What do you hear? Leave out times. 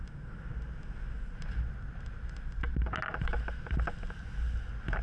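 Wind rushing over the camera microphone and the hiss of riding over snow.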